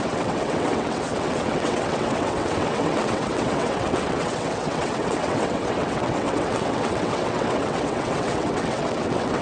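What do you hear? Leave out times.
A train running at speed, heard from on board an LHB passenger coach: a steady rush of wheel and rail noise with a dense, fast rattle running through it.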